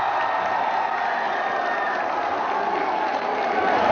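Audience applauding, a steady patter of many hands clapping with crowd noise under it.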